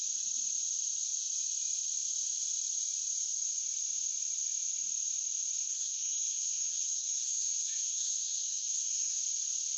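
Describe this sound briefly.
Steady, unbroken high-pitched insect chorus of crickets and similar summer insects in woodland, with faint soft low knocks now and then.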